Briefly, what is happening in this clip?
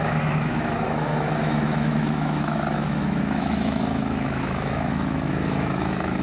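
Airbus EC145 twin-turbine helicopter descending and landing, its main rotor beating and turbines running steadily.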